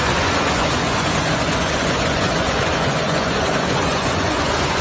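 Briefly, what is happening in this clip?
Wood-door sanding machine running steadily.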